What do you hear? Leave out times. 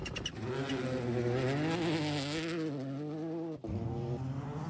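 Rally cars driven hard past on a loose gravel stage, engines revving up and dropping back again and again through quick gear changes, with gravel and mud sprayed by the tyres. Several separate passes follow one another, each starting abruptly.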